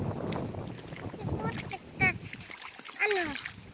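Mud and shallow water sloshing and splashing as a toddler crawls through a flooded rice-paddy field, followed by a short, very high-pitched child's squeal a little after halfway and a brief vocal call with a rising-then-falling pitch near the end.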